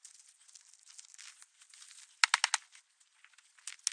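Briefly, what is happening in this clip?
Hand-weeding in garden soil: quiet crackling, tearing and scattered clicks of weeds and roots being pulled.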